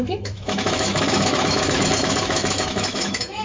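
Sewing machine stitching through fabric, a fast even run of ticks that starts about half a second in and stops just before the end.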